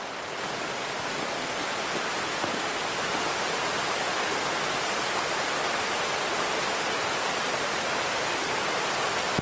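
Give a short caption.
Rushing creek water, a steady hiss that grows gradually louder, with a few short clicks scattered through it.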